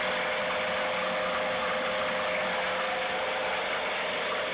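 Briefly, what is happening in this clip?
Homemade electric grain grinder running steadily while grinding dried corn kernels into meal: a constant motor whine over a dense grinding rattle.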